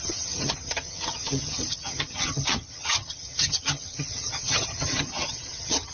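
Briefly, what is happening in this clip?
Irregular plastic clicks, knocks and rubbing as a refrigerator's plastic inner cover panel is handled and fitted back into place, over a steady hiss and low hum.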